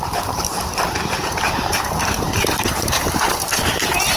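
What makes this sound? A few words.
horse hooves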